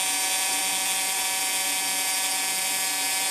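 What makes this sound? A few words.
TIG welder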